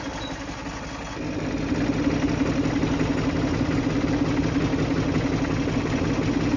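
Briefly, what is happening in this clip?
1985 Fiat Štore 504 tractor's diesel engine running steadily.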